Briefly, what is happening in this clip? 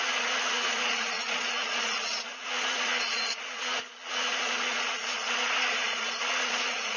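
Columbia bench grinder running with a wire wheel, scrubbing a small steel screw held in pliers: a steady motor hum under a harsh scratching that lets up briefly several times as the part is lifted and turned. The wire wheel is cleaning corrosion and grime off the outboard's lower-unit mounting screws.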